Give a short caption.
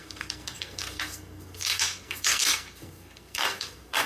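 Plastic felt-tip marker pens being handled and knocked together over paper: a run of sharp plastic clicks and clatters.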